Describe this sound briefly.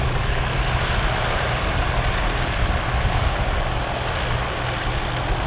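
Piper PA-31 Chieftain's twin six-cylinder piston engines running at low power as it taxis, with a steady propeller drone.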